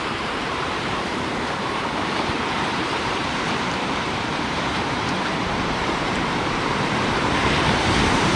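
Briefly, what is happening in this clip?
Surf: small waves breaking and washing up onto a sandy beach, with wind rumbling on the microphone.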